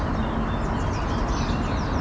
straßenatmo, vogelgesang, straßenbahn, autos
Baden-Württemberg, Deutschland